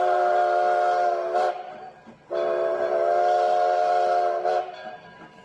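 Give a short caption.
Steam locomotive's chime whistle blowing two long blasts, each a steady chord of several notes, with a short gap between them: the standard whistle signal for a train about to move off.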